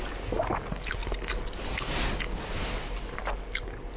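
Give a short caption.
Close-miked crunchy chewing of crispy fried food: an irregular scatter of short sharp crunches, loudest just after it begins.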